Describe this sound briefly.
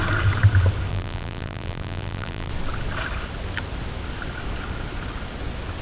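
Kayak paddle strokes in calm water.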